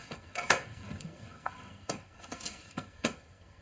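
Light, irregular metallic clicks as the piston and connecting rod of a Polaris 250 two-stroke ATV engine are worked up and down by hand. The clicks come from play that shouldn't be there, either the connecting rod knocking on the crank pin or the wrist pin tapping; the owner suspects a worn wrist pin.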